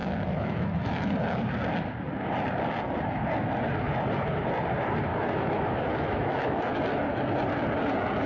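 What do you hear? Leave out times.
F-35A Lightning II's single Pratt & Whitney F135 turbofan, loud and steady as the jet flies its demonstration manoeuvres.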